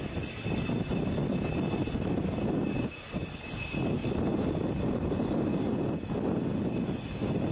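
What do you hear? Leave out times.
Dassault Mirage 2000's single SNECMA M53 jet engine running at low power while the fighter taxis: a steady high whine over a rushing noise.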